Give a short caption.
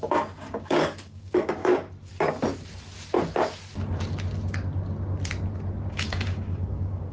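Power drill run in many short bursts.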